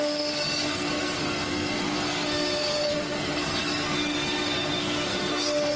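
CNC router cutting melamine-faced board, its spindle and dust extraction running together: a steady whir with a higher whine that drops out and comes back a couple of times as the cut goes on.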